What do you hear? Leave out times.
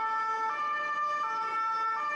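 Swiss ambulance's two-tone siren sounding continuously, switching back and forth between a lower and a higher note at a steady pace.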